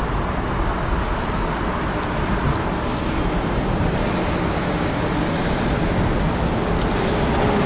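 Steady low rumble of road traffic noise, with a few faint clicks near the end.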